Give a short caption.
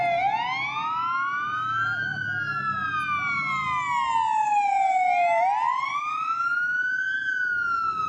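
Fire engines' sirens wailing, sweeping slowly up and down in pitch.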